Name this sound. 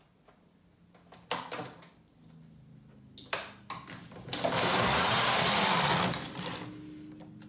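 knitting machine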